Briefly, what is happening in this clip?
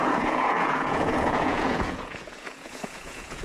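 Riding noise from a Haibike SDURO FullNine electric mountain bike on a forest trail: wind buffeting the camera microphone with a steady low rumble, the rattle of tyres and frame over the ground, and a few sharp knocks from bumps.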